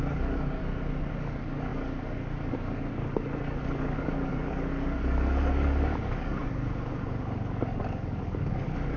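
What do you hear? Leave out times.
Motorcycle engine running and revving up hard several times.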